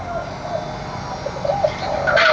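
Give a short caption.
Spotted dove cooing.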